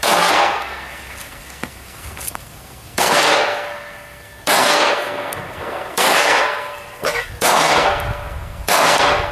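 Six pistol shots fired one at a time. The first is followed by a pause of about three seconds, and the rest come about every second and a half. Each shot fades out over a short ringing tail.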